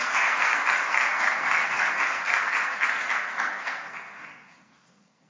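Audience applauding, the clapping dying away about three and a half to four and a half seconds in.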